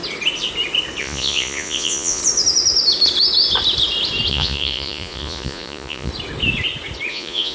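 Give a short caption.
Birds singing.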